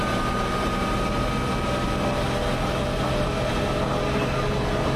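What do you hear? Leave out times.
Daimler Ferret Scout Car's Rolls-Royce B60 straight-six petrol engine running steadily as the armoured car drives along.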